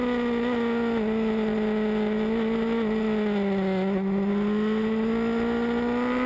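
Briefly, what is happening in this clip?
Yamaha R1's inline-four engine at racing speed, its note rising and falling again and again as the rider accelerates and backs off through the bends, over a rush of wind.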